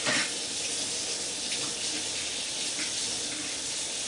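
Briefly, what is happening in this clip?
Water running steadily from a kitchen tap into the sink, with a few brief clinks and clatters of dishes being handled.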